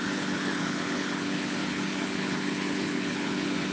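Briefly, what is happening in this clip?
Engine-driven inflator fan running steadily at constant speed, blowing cold air into a hot air balloon envelope during cold inflation.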